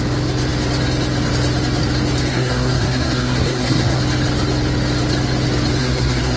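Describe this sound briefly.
Tractor engine running steadily under PTO load, driving a New Holland small square baler with a bale thrower. A loud, even hum that holds the same pitch throughout.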